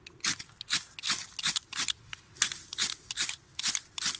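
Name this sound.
ferro rod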